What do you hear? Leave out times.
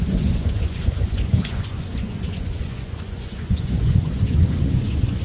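Steady heavy rain with thunder rumbling low, swelling several times.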